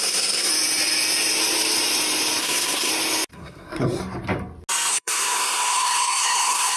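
Jobsite table saw ripping a thick wooden board, a loud steady cutting noise for about three and a half seconds. After a cut come a few knocks and scrapes of wood being handled, then a steady whine that drops in pitch just before it stops.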